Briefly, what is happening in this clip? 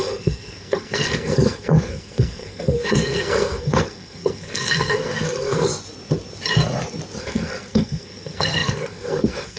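Sponge cake batter being mixed by hand in a large glass bowl: irregular soft stirring and slopping noises, with a few sharp knocks against the glass.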